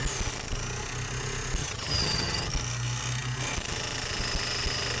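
Small electric key duplicating machine cutting a brass key blank: a loud high screech from the cutter wheel over the motor's hum, the pitch wavering as the blank is fed slowly along the cut. The small motor bogs down a bit under the load.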